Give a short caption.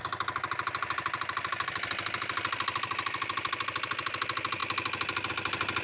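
Small Chinese single-cylinder diesel boat engine running steadily under way, with a loud, rapid, even beat of exhaust pulses.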